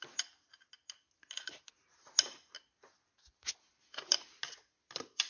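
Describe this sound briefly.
Irregular small clicks, light metallic taps and scrapes, and cloth rustling: hand work with a screwdriver and a shop rag around a motorcycle carburetor's float-bowl drain screw, with camera handling.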